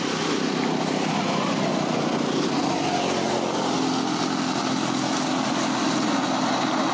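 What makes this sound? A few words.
road traffic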